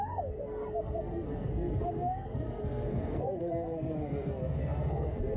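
Wind rushing over an action camera's microphone on a fast-swinging fairground thrill ride, with riders letting out short rising and falling whoops and shouts.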